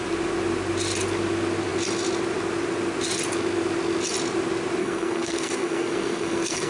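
Hobby servo motors of an Arduino hexapod robot driving its legs through a forward-and-backward walking gait: short, sharp rasping bursts about once a second over a steady hum.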